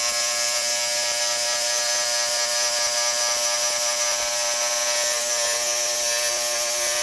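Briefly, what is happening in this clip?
Bosch GWX 18V-15 SC cordless angle grinder with a multimaterial cutting disc, cutting through 10 mm ribbed steel rebar: a steady whine over a hiss. It is running on a nearly drained battery.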